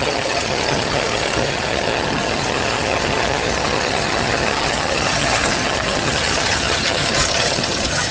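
Engine of a 1945 Willys MB jeep fitted with a UAZ engine, running steadily as the jeep ploughs through deep snow.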